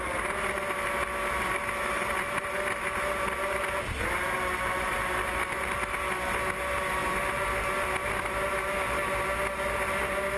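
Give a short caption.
Offshore racing powerboat's engines running flat out at speed, a steady high engine drone over a loud hiss of wind and spray.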